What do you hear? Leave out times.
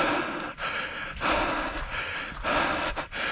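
An orienteer running hard and panting.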